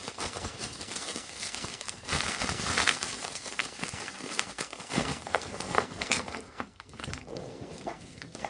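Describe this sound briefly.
Plastic mailer bag and clear plastic packaging crinkling and rustling as it is handled and unwrapped.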